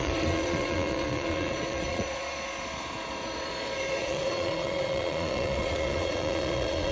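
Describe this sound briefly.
Electric RC helicopter (A109 scale body on T-Rex 450 mechanics) running on the ground with its main rotor turning: a steady high whine from the brushless motor and gear train with the rush of the blades. Irregular low buffeting gusts come and go underneath.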